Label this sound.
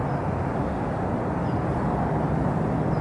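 cat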